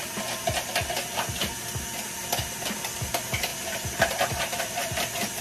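Thick chicken and cream-of-chicken-soup mixture simmering in a frying pan, its bubbles popping irregularly, over a faint steady hiss of steam.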